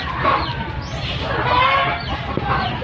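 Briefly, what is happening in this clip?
Domestic chickens clucking over and over.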